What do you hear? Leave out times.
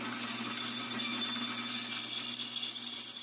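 Bandsaw running and cutting a curved shape out of a 2x4, a steady motor hum with a high-pitched whine.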